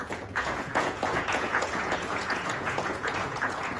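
Audience applauding, breaking out suddenly just after the start and easing off slightly toward the end.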